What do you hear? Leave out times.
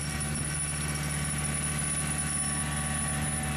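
Kubota compact tractor's diesel engine running.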